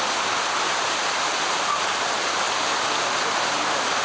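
Steady, even rushing of a river flowing beneath a bridge.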